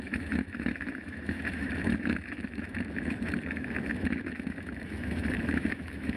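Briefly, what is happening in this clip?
Mountain bike riding over a dirt track.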